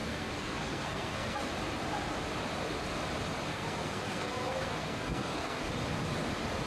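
Steady street noise of car traffic and a vintage tram moving slowly, with voices of passers-by and one low thump about four and a half seconds in.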